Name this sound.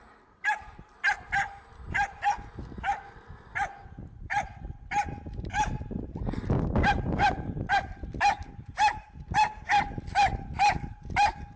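dog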